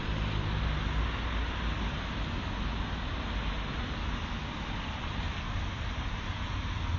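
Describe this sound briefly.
Road traffic: cars driving past one after another.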